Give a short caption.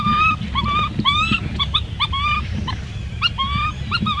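Baby macaque crying.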